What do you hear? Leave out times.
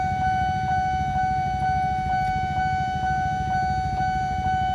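Railway level-crossing warning alarm sounding one steady, unbroken tone, the signal that a train is approaching and the barrier is closed. Under it is a low rumble of motorbikes waiting at the crossing.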